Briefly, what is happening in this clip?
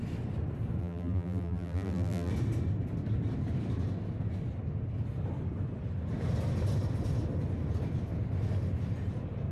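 Double-stack intermodal train of loaded well cars rolling past.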